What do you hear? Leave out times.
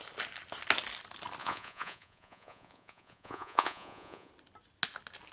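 Cellophane shrink wrap crinkling and tearing as it is peeled off a sealed cardboard card box, in irregular crackles with a few sharper snaps.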